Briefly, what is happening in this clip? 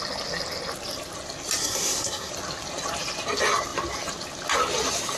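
Chicken curry boiling in an open metal pot, a steady bubbling hiss.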